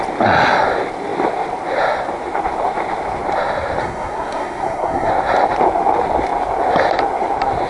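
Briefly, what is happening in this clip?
Northrock XC00 fat bike rolling steadily through loose snow.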